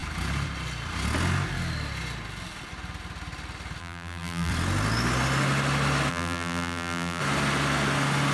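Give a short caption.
International Dresser TD8E crawler dozer's diesel engine running at a steady speed.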